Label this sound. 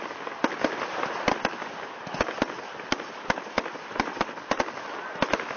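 fireworks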